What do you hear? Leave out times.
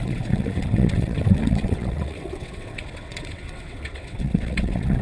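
Scuba breathing through a regulator underwater.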